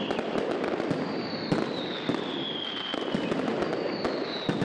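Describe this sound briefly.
Aerial fireworks display.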